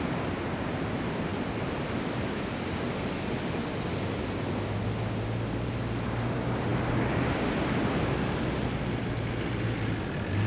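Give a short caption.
Steady rush of surf.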